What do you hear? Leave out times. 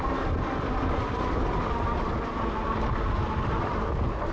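Strong wind buffeting the microphone over the rumble and rattle of a fat-tyre electric bike rolling over a rocky dirt trail.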